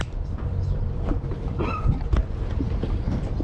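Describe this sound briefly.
Several horses crunching and chewing carrots: many short, sharp crunches and bites, irregular and overlapping, over a steady low rumble.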